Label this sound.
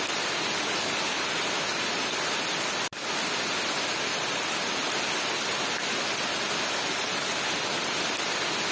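rain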